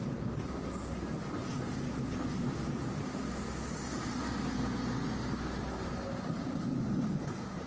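KA Gajayana passenger train running through the station without stopping, its coaches rolling past close by with a steady rumble of wheels on the rails. The noise eases off near the end as the rear of the train moves away.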